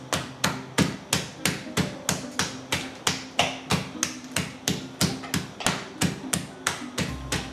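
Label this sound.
meat tenderizer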